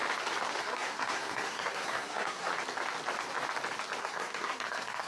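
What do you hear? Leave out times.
Crowd applauding.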